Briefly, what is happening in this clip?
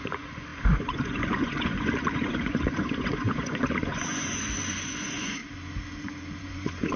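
Scuba diver breathing through a regulator underwater.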